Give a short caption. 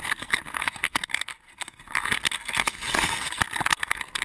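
Loud, continuous rattling and scraping from a loosely attached GoPro bouncing and rubbing against a running dog's back and fur.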